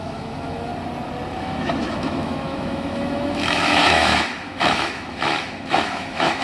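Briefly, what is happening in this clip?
Cat 336E excavator running hard while its Denis Cimaf 150e forestry mulcher head grinds into a standing pine. The engine and hydraulics drone steadily, with loud bursts of chipping noise as the cutter teeth bite the trunk.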